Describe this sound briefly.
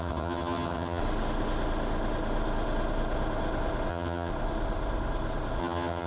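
Mercedes-Benz Citaro city bus running.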